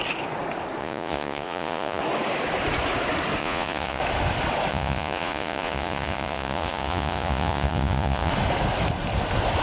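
Small mountain creek rushing steadily over rocks, with a deeper rumble building from about two seconds in. A couple of faint crunching steps in snow in the first two seconds.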